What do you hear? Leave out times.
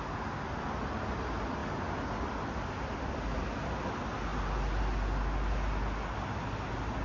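Steady road traffic noise on a busy city street.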